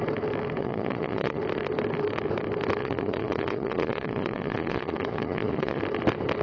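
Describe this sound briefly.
Road bicycle at about 21 mph: wind rushing over the bike-mounted camera's microphone with tyre noise from the road, a steady hum and scattered small clicks and rattles.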